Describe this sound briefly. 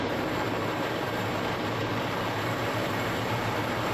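A lash-up of five Clyde/EMD diesel locomotives, a 22 class leading four GM class units, hauling a loaded grain train, their engines running steadily as it approaches.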